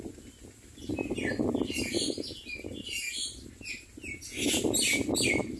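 Birds chirping: a run of harsh, high calls starting about one and a half seconds in, over a low crackling rustle.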